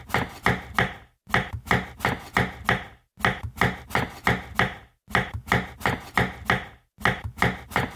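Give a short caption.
Knife chopping food on a cutting board.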